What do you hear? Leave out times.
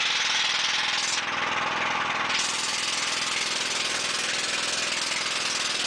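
Small boat's engine running steadily under way, with a constant rush of wind and water.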